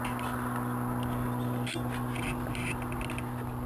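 A few sharp clicks and ticks as a flat road-bike tyre is worked off its rim by hand, the loudest a little under two seconds in, over a steady low hum.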